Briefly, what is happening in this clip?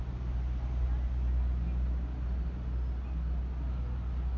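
Traffic on a busy city street: cars and a taxi passing and pulling away from the lights, over a steady low rumble.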